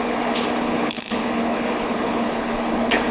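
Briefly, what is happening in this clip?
TIG welding a steel motorcycle frame: a steady hum with a faint hiss from the welder and arc. A handful of sharp clicks and taps stand out.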